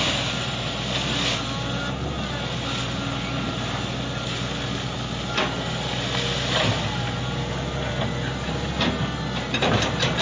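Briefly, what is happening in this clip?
Hitachi hydraulic crawler excavator's diesel engine running steadily under load while the machine clears brush.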